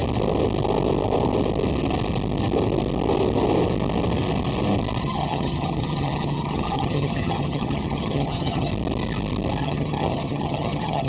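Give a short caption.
Metal band playing live, loud and heavily distorted: a dense, steady wall of electric guitars and drums with no single beat or voice standing out.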